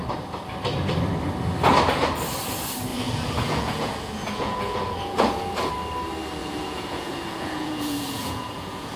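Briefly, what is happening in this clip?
Two-car Echizen Railway electric train pulling in and braking to a stop.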